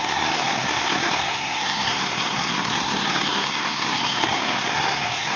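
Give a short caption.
Makita DJR187 18V brushless cordless reciprocating saw cutting through a log, the blade sawing steadily in the wood.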